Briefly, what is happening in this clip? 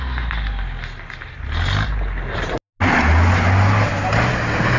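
Toyota Hilux 4x4 engine labouring under load up a steep rocky slope.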